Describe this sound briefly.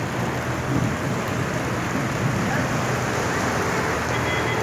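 Heavy rain falling steadily on a flooded road, with vehicles driving through the standing water.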